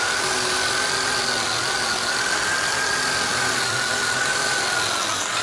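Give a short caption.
Small angle grinder fitted with a wire wheel, running against the broken edge of an aluminium bracket. Its motor whine wavers in pitch as it is pressed into the metal.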